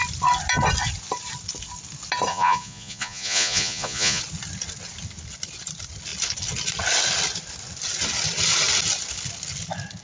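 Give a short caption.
Meat sizzling as it fries in a pan and is stirred, with a utensil scraping and clinking against the metal.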